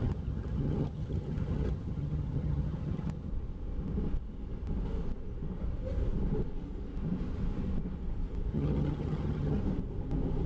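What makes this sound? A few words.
freight train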